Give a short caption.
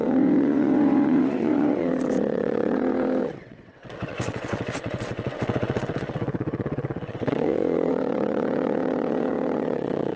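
KTM EXC-F 350 enduro motorcycle's single-cylinder four-stroke engine revving up and down under load as the bike ploughs through deep snow, with the throttle closing briefly a few times.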